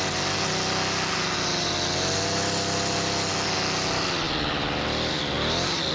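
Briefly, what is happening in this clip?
Stihl FS55R string trimmer's 27.2cc two-stroke engine running under the throttle, its pitch rising and falling again and again.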